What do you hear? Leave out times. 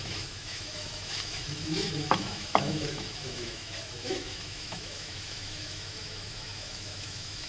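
Cabbage and green capsicum sizzling steadily in a hot pan as they are stir-fried with a wooden spatula.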